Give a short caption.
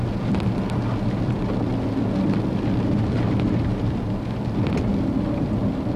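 A truck's engine running and road noise heard from inside the cab while driving in the rain.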